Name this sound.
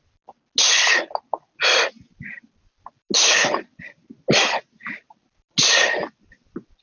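breathing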